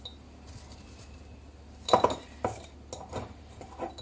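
A small glass jar knocking and clinking as dried tomatoes are pressed into it by hand. A sharp knock about two seconds in is the loudest, followed by a second knock and a few lighter taps.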